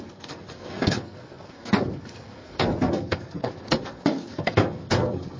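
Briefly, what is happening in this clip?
Hailstones hitting a car's roof and cracked windshield, heard from inside the cabin.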